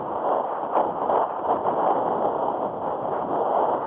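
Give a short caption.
Air rushing loudly over an onboard rocket camera's microphone as the rocket flies.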